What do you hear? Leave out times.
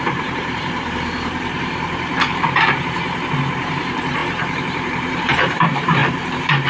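JCB 3DX backhoe loader's diesel engine running steadily while the backhoe digs, with many sharp knocks through the first two-thirds.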